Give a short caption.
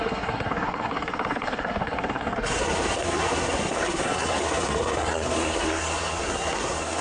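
Black Hawk helicopter's engine and rotor running close by, a loud steady noise.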